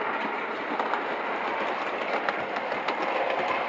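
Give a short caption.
Vintage O gauge model train, a Mi-Loco Hudson pulling passenger cars, running steadily on three-rail track: a continuous rumble of metal wheels and motor with clickety-clack over the rail joints. A single sharp click sounds late on.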